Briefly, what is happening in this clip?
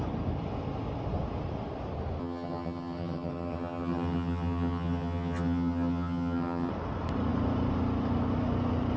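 Bajaj CT 125X motorcycle's single-cylinder engine running under way.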